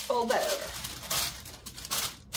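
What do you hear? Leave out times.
Tissue paper crinkling and rustling in many short crackles as it is folded by hand around an item, with a few brief wordless vocal sounds.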